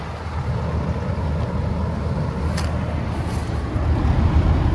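Daikin Inverter air conditioner outdoor unit running: a steady low hum from its inverter-driven compressor under the rush of air from the condenser fan, with one light tick about halfway through.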